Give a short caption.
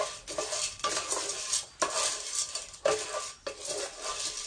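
Wooden spatula stirring unpopped popcorn kernels in hot oil in a nonstick pan.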